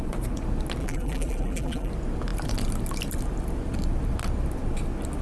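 Soft squelches and scattered sticky clicks of green slime being squeezed out through the neck of a small plastic slime bottle.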